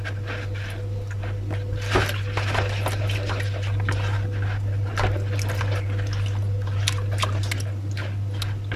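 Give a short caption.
Silicone spatula stirring yeast water in a plastic bowl.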